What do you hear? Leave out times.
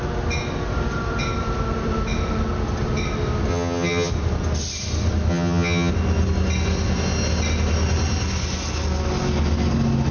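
Amtrak passenger train approaching and passing directly underneath.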